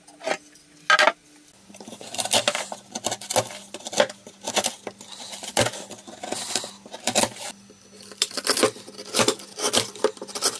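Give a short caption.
Bark being prised and split off acacia log slices with a chisel.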